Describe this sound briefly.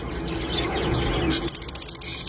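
Masked lovebirds chattering: a continuous rapid, shrill twittering.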